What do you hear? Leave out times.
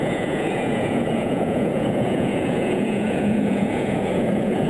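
EN57 electric multiple unit running past at close range: a loud, steady running noise.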